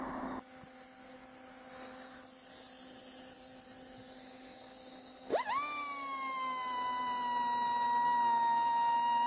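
A die grinder with a carbide burr spins up a little past halfway, its pitch sweeping sharply up, then settles into a steady high whine that wavers slightly as the burr grinds the bore of a steel shaft coupling. Before it, an even hiss.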